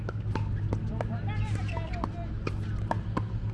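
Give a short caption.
Pickleball paddles striking a hard plastic ball: sharp pops come at uneven intervals.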